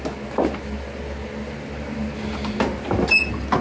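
Handling of an MPress clamshell heat press: a sharp click about half a second in, then several clicks and a clunk with a brief metallic ring near the end as the press is worked to flatten wrinkles out of a T-shirt.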